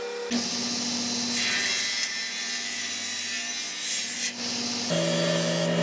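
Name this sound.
belt sander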